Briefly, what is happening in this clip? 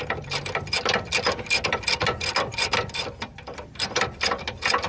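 Hand ratchet wrench clicking rapidly as it runs a 17 mm nut off a lower control arm bolt.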